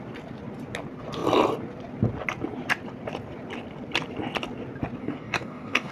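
Close-miked chewing and biting of soft chicken kebab, with scattered small mouth clicks and smacks. There is a short breathy swell about one and a half seconds in and a few sharper clicks near the end.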